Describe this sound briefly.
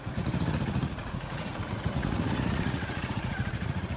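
Yamaha SR single-cylinder motorcycles riding off.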